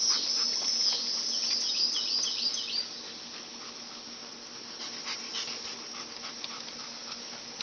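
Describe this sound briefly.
Two German Shepherds, a young dog and a puppy, playing: runs of short, high-pitched whines and yips, with scattered clicks and scuffles of paws on a wooden deck.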